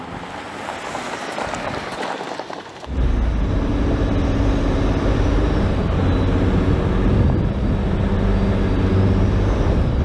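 2018 Ford Expedition's twin-turbo V6 engine and drivetrain running steadily as it drives along a dirt trail, picked up close at the front grille with wind rushing over the microphone. It comes in suddenly about two and a half seconds in, after a softer rising rush of noise.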